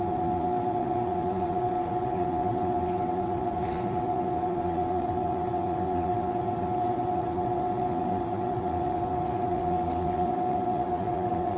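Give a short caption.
Energized substation power transformers giving a steady electrical hum with several pitched overtones, the sign that the transformers are live and under voltage.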